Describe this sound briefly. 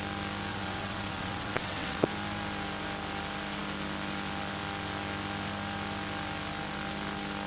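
Steady mechanical or electrical hum made of several fixed tones over a faint hiss, unchanging throughout.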